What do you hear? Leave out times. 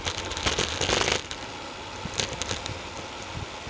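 Wind rushing over an action camera's microphone, with tyre rumble and rattling clicks from a road bike rolling fast down a rough lane.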